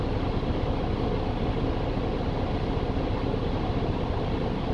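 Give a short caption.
Steady low rumble of motor-vehicle engine noise, unchanging throughout, with a faint hum running through it.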